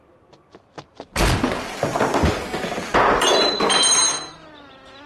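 A heavy wooden door unlatched with a few small clicks, then swung open, ending in a loud bang about three seconds in, followed by a brief high ringing rattle.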